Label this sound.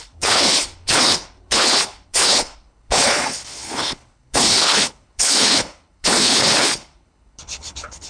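spray gun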